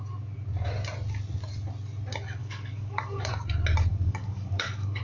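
Mashed boiled potatoes being scraped out of a plastic bowl into a nonstick kadhai: scattered light taps and knocks of the bowl and spoon against the pan, over a steady low hum.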